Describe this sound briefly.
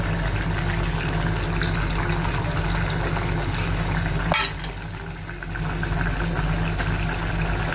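A pot of dry-fish curry simmering on a gas burner, heard as a steady low hum with faint noise.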